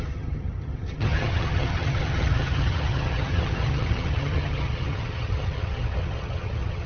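Pickup truck engine running steadily as it slowly tows a boat trailer past. The low rumble starts suddenly about half a second in.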